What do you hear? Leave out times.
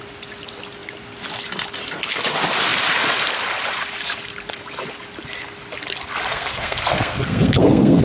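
Pool water splashing and lapping.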